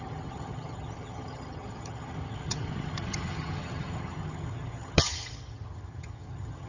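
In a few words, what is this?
BB gun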